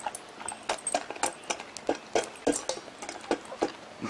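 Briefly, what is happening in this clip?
A dog and a hen feeding from a stainless steel bowl of dry kibble: rapid, irregular clicks and crunches of kibble being chewed and pecked against the metal, with a few short chicken calls.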